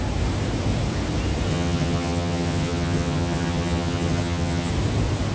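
Waterfall pouring close by: a loud, steady rush of falling water.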